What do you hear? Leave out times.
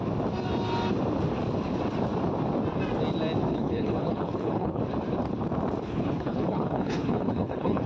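Steady, loud running noise and wind rush of a moving vehicle at speed, with a few faint brief higher sounds on top.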